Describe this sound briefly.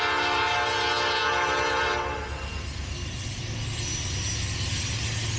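Freight locomotive air horn sounding a long blast, a short blast and a longer blast. The low rumble of the freight train's autorack cars rolling past follows.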